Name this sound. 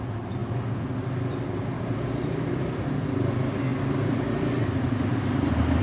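vehicle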